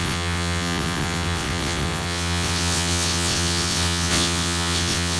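Steady street traffic noise, a continuous low rumble of passing vehicles.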